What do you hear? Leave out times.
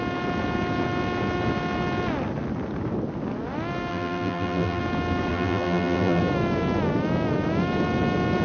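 Parrot Disco fixed-wing drone's electric motor and rear pusher propeller whining steadily in flight, with wind rushing over the airframe.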